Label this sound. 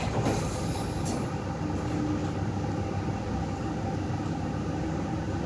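lift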